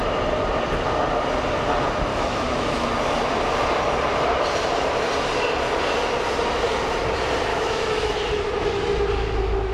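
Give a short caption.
Soviet-built metro car heard from inside while running through the tunnel: a steady rumble and rattle of wheels under a motor whine.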